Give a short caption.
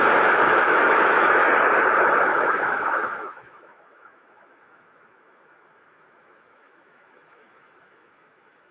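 Outdoor ambience from the soundtrack of a video artwork played over a screen share.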